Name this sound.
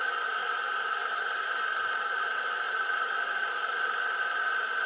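machine drone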